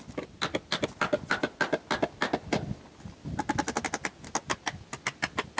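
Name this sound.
felling wedge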